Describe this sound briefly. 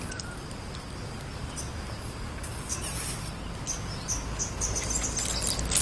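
Birds chirping and insects buzzing in trees and grass, with scattered short high chirps over a steady high hiss.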